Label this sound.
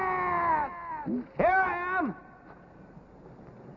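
gunshot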